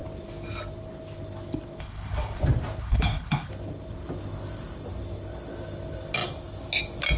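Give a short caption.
Metal fork scraping and tapping as it spreads minced-meat filling over mashed potato on parchment paper on a baking tray. It gives scattered clicks.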